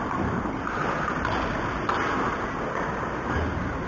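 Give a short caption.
Ice hockey play on the rink: a steady scraping wash of skates on ice, broken by about five sharp clacks of sticks and puck.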